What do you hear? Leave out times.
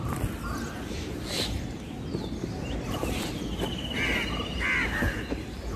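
Footsteps crunching over dry leaves and grass, a few scattered steps.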